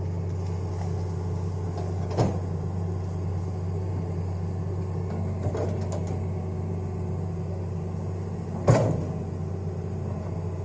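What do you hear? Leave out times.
Hitachi hydraulic excavator's diesel engine running steadily while its bucket works through brush and felled trees.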